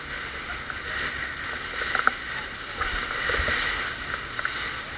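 Towed inflatable banana boat skimming over choppy sea: a steady rush of wind and water spray, with a few short knocks about two and three and a half seconds in.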